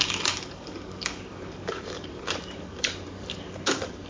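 Crunchy hard corn taco shell being bitten and chewed: a sharp crunch at the bite, then a string of short crunches about every half second to second as it is chewed, with another loud one near the end.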